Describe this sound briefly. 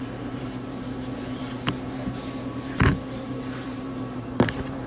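A phone being handled and moved, with five sharp knocks of the handset being bumped.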